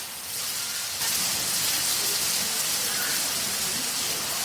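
Chicken khichuri boiling hard in a large metal pot over a wood fire: a steady hissing and bubbling, getting louder about one and a half seconds in.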